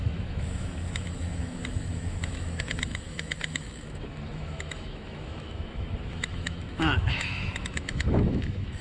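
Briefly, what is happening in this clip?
Wind rumbling on the microphone during a bicycle ride, with scattered clicks and rattles from the bike.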